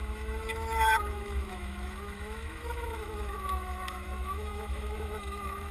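Boat motor and propeller heard underwater through a towed camera's housing: a muffled, wavering whine that slowly rises and falls in pitch over a low rumble of water rushing past. A brief louder knock about a second in.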